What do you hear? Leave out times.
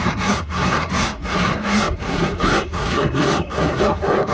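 A hand saw cutting wood in quick, even back-and-forth strokes, the blade ringing with each stroke. It runs in two long bouts with a short pause between.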